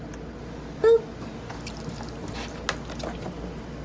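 Hands kneading and turning raw, seasoned oxtails in a plastic container: faint wet handling noises and one sharp click a little before the end. About a second in comes a brief, loud pitched squeak.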